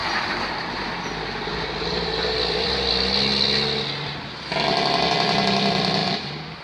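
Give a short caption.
Heavy diesel tractor-trailers passing one after another, engines running under load with tyre and road noise. There are several loud spells as each truck goes by.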